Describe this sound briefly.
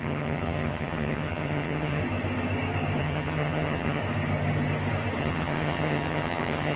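Idling diesel engine of a narrow-gauge train standing at the station.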